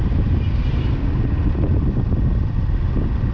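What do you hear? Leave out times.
Motorcycle engine of a Philippine tricycle (motorcycle with sidecar) running steadily while riding, heard from the sidecar, mixed with wind and road noise.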